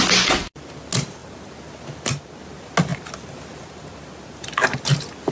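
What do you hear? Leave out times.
Slime being squished and pressed by hand, giving quick sticky clicks and pops.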